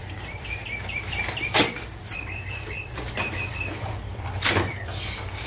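Sharp knocks from a toy box being handled and opened, three of them, with a run of short high chirps in the first half.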